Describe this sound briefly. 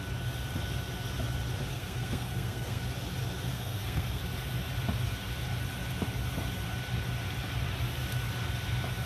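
Sliced onions and bell peppers frying in a non-stick pan with a steady sizzle, stirred with a wooden spoon.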